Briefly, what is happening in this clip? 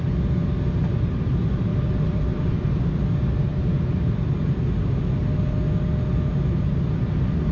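Cabin noise inside an Embraer 175 jet airliner descending on approach: a steady low rumble of airflow and its GE CF34-8E turbofan engines.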